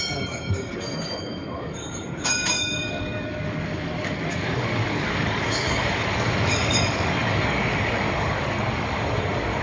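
Model train running on the layout's track, a steady rolling rumble that grows louder from about four seconds in. A few short metallic clinks ring out in the first three seconds.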